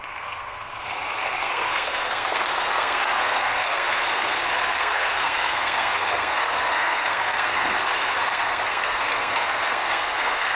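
Audience applauding steadily, growing louder about a second in and holding.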